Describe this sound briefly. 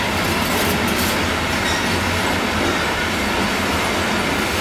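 Freight train of covered hopper wagons rolling past steadily: a continuous rumble and rattle of wheels on the rails.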